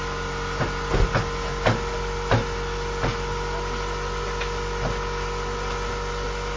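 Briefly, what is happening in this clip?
A car engine idling steadily.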